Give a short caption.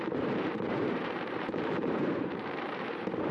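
Fireworks display.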